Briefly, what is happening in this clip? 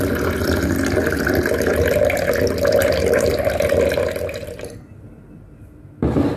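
Clear plastic shrink-wrap being peeled and torn off a small stretched canvas.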